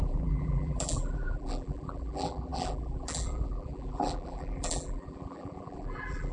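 Computer mouse clicking: about eight short, sharp clicks at uneven intervals over a steady low hum.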